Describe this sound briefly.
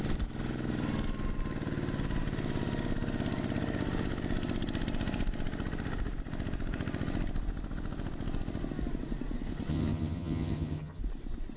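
Two-wheel walking tractor's single-cylinder diesel engine chugging under load as it pulls a trailer laden with rice sacks.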